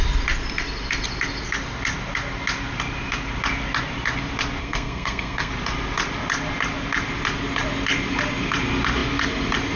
Chestnut Cottage - God bless our front line workers
Even out in the styx the birds, the tractors, the distant villagers and our neighbours say thank you to our front line workers
England, United Kingdom, April 2020